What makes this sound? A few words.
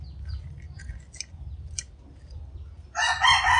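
rooster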